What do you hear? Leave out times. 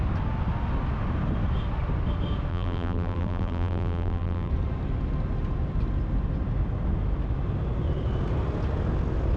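Car driving through city traffic: steady road and engine rumble, with a few short vehicle horn toots.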